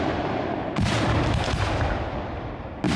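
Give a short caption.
Professional display fireworks (category F4 aerial shells and cakes) going off in a steady sequence.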